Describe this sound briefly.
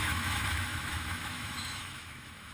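Motocross dirt bike's engine heard from on board, revving hard through the gears.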